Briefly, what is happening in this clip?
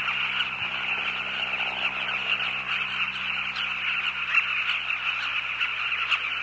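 A large colony of southern carmine bee-eaters calling all together: a dense, continuous chorus of throaty, croaking calls.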